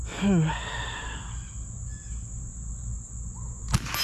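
Insects drone steadily at a high pitch, with a short call falling in pitch about half a second in. Near the end a single .22 rifle shot cracks, and a moment later the struck steel gong rings briefly.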